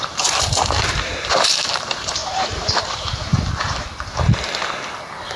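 Footsteps on a dirt and stone path: irregular steps and scuffs, with a few duller low thuds.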